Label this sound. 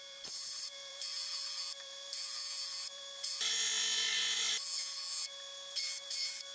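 hand sanding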